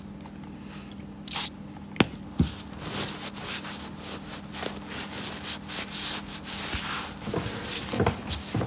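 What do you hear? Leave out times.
Close rustling and rubbing of thin plastic gloves and a cloth towel wiping a toe, after a few scattered sharp clicks of a steel nail tool against the toenail.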